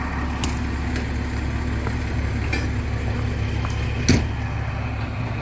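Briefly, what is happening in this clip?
Fire engine's diesel engine running close by, its pitch rising and falling a few times.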